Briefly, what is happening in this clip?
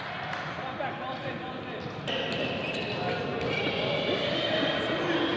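Basketball game in a gym: the ball bouncing on the court floor, sneakers squeaking and players' indistinct voices.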